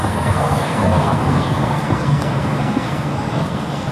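Outdoor city street ambience: a steady low rumble with no distinct events standing out.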